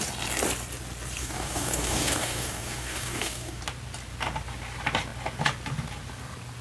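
Liquid cleaner trickling from a bottle onto Scrub Daddy sponges in a plastic bucket: a faint, soft pattering hiss that stops about three and a half seconds in, followed by a few small clicks.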